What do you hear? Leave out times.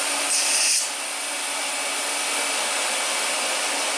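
TIG welding of a thick stainless steel turbo flange.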